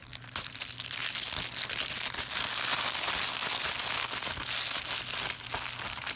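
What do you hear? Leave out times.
Plastic shrink wrap being torn open and peeled off a DVD case, crinkling. A few separate crackles and taps come first.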